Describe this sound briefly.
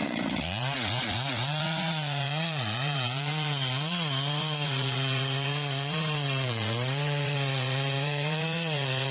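A Husqvarna 3120 XP two-stroke chainsaw cutting into a tree trunk at full throttle.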